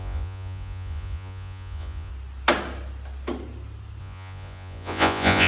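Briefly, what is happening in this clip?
Hand-cranked 1922 Mack AB truck engine catching and running with a low steady rumble.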